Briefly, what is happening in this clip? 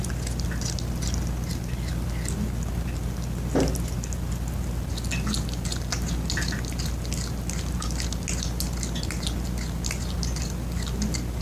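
Tabby cat chewing chicken: faint, irregular wet smacks and clicks of jaws and tongue, many small ones in quick succession.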